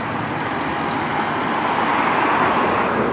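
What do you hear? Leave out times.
Street traffic noise.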